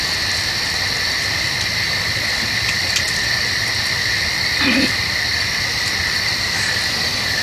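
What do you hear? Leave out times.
Night ambience: a steady, high insect drone from crickets.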